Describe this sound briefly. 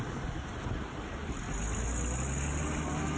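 Forklift engine running under load while carrying a pallet across a steel ferry ramp, its pitch rising and falling a few times with the throttle.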